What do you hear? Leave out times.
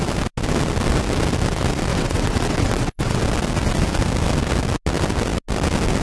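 Loud, steady static-like noise spread across all pitches, with no tones or events in it, broken by about seven brief total dropouts at irregular times.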